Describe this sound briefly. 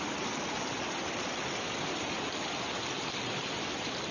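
Shallow mountain stream rushing and splashing over rocks, a loud steady rush of water that starts abruptly.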